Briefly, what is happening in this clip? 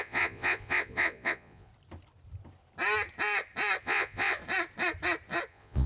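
Duck call blown by a hunter.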